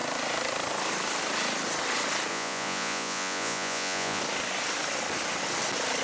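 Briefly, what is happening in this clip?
Eurocopter EC135 helicopter taking off.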